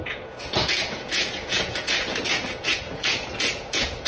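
A steady run of sharp clicking taps, about three a second, from kitchen food preparation at a countertop.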